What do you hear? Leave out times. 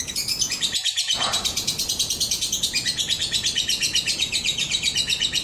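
Lovebird singing a long, fast chattering trill (the 'ngekek' that keepers prize), a rapid run of high chirps.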